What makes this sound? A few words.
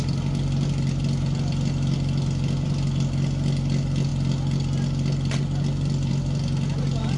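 fire pump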